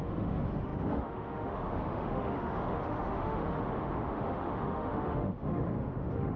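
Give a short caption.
Wind buffeting a GoPro's microphone in paraglider flight: a loud, steady rumble of airflow with a few brief dips.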